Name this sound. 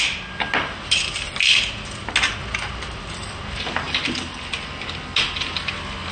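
door lock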